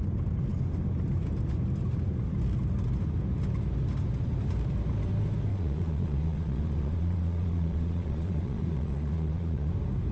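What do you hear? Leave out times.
Cabin noise of an Embraer 175 jet slowing after touchdown: a steady low rumble from its twin GE CF34 turbofans and the landing gear rolling on the runway, easing gradually as the aircraft decelerates and turns off.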